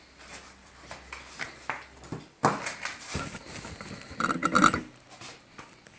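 Pastry brush dipped into a plastic bowl of beaten egg and dabbed over rolled pastry spirals: soft scrapes and light taps, with a sharper knock a little under two and a half seconds in and a busier patch of handling noise around five seconds.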